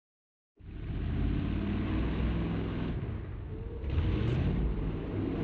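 After a moment of silence, a Jeep 4x4's engine runs hard at high revs as it churns through a mud bog pit. The engine eases slightly about three seconds in, then pulls hard again.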